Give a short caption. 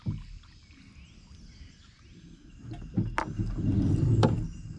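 Irregular knocks and clunks of gear against the hull of a small one-man boat.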